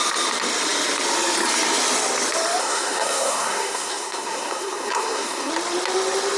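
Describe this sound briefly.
Scattered sharp clicks and taps of a paintbrush and a small wood board handled on a workbench.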